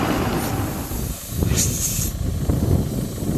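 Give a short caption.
A lifted four-by-four pickup drives by on a gravel track, its engine and tyres running.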